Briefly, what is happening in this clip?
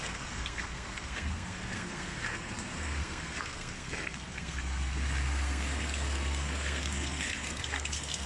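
Steady rain falling on wet, hail-covered pavement, with many small drop impacts.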